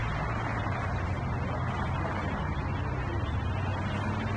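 Steady street traffic noise: vehicle engines running close by with a low, continuous hum.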